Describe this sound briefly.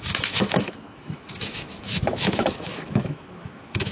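Kitchen knife slicing a whole white onion into rounds on a plastic chopping board.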